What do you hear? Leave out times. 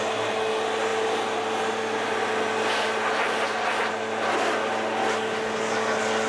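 Backpack leaf blower running at a steady, constant pitch, blasting loose charcoal off a torch-burned wood carving.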